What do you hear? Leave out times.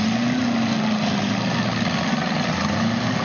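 Several demolition derby cars' engines running and revving together, their pitch repeatedly rising and falling.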